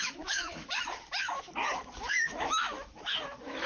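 A litter of young Rottweiler puppies yipping and crying together: short high cries, about two a second, overlapping one another.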